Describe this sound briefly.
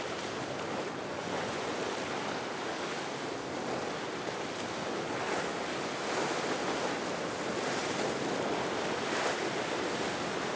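Rough inlet water rushing and splashing as a large motor yacht's hull crashes through the chop.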